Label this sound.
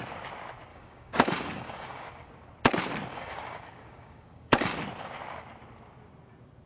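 pistol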